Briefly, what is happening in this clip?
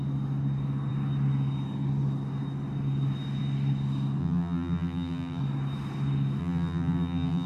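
Deutz-Fahr 5690 HTS combine harvester running under load while cutting spring barley: a deep, steady engine drone with a thin high whine held over it.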